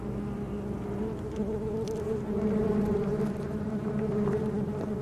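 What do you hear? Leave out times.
Honeybees buzzing around an opened wooden hive.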